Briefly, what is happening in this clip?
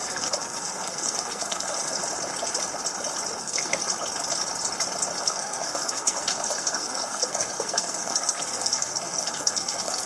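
A heating tool playing on a fine woven wire mesh makes a steady rushing hiss.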